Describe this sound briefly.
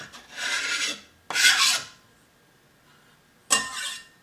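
A utensil scraping in short repeated strokes as chopped hard-boiled egg is pushed over into a bowl.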